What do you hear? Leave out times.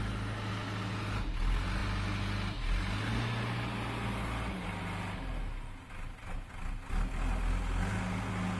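Diesel engine of a JCB 3DX backhoe loader running under load as it drives and pushes earth. Its note steps up and down repeatedly with the throttle.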